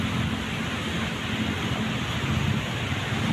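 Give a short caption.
Heavy rain falling on a flooded road with motorbike and car engines running close by in stop-go traffic, blending into a steady din.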